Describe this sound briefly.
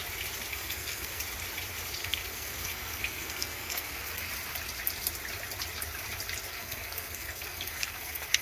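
Steady rain falling on garden foliage and pavement, a constant hiss with many small drops ticking close by, over a low steady rumble.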